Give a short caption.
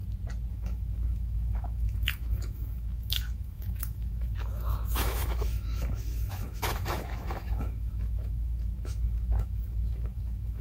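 A person chewing and biting into a burger and French fries close to the microphone: irregular wet mouth clicks, smacks and soft crunches, over a steady low hum.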